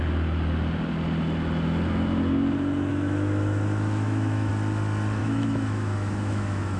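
Outboard motor of a small inflatable boat running under way. Its pitch steps up about half a second in as the throttle opens, then holds steady over a rush of wind and water.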